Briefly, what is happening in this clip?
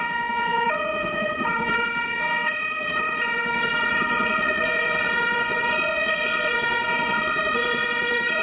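Street noise of a crowd and a vehicle engine.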